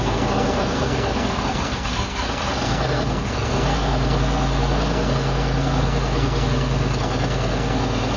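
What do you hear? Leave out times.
Twin-turbo LS V8 running loud through open bull-horn turbo dump pipes while held on the brake to build boost.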